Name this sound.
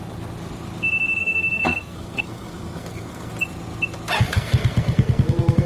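scooter engine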